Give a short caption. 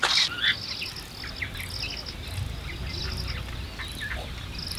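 Outdoor ambience of small birds chirping, with short high trills repeating now and then, over a low steady rumble.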